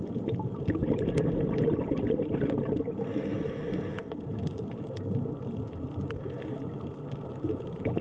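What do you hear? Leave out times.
Underwater ambience.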